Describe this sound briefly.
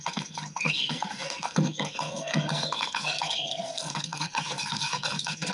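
Wire whisk beating jalebi batter in a steel bowl.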